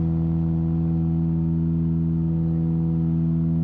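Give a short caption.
Steady cabin drone of a Britten-Norman BN-2B-26 Islander in cruise, heard from a passenger seat: its twin Lycoming six-cylinder piston engines and propellers running evenly as a loud, low, pitched hum with a hiss above it.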